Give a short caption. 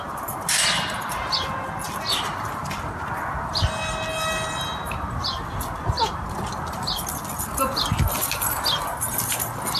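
Outdoor ambience: a small bird chirping over and over at an even pace, with a faint wail that rises and falls slowly a few times and scattered light knocks.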